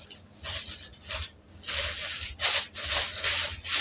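Clear plastic wrapping crinkling and rustling in several short bursts as it is handled and pulled off a small part.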